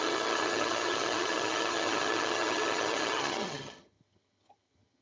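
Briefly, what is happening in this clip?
Electric mixer grinder grinding raw prawns to a paste in a small steel jar. A few clicks and knocks come as the jar lid is handled.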